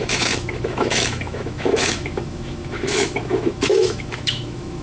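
A taster sipping red wine and slurping it in the mouth, drawing air through it in about five short noisy pulls.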